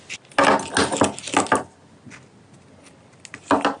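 Metal bulldog clips clicking and clinking as they are handled: a quick cluster of clicks in the first couple of seconds, then a couple more near the end.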